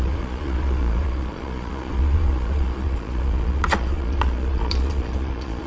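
A DeWalt one-handed trigger bar clamp being squeezed tight onto a part, giving several sharp clicks about three and a half to five seconds in, over a steady low rumble.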